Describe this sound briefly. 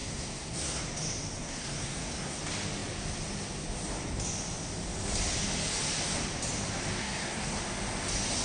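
GL3015F fibre laser cutting machine with a 1500 W IPG laser source cutting sheet metal: a steady hiss of assist gas from the cutting head over a low machine hum.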